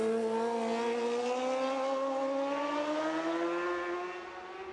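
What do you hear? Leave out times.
Racing motorcycle passing at race speed, its engine at high revs and rising steadily in pitch as it accelerates.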